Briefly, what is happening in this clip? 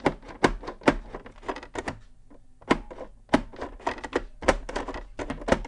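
An Orbitouch keyless keyboard being typed on.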